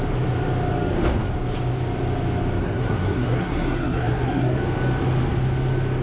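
Twin outboard motors driving the boat at speed: a steady, loud engine drone over the rush of water and spray past the hull.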